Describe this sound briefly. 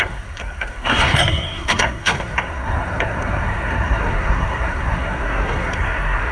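Recoil starter rope of a long-tail mud motor's small engine being pulled several times, with the engine not catching. The engine is being cranked without the choke set, which the owner takes for the reason it won't start.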